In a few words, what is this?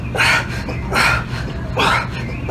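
breathing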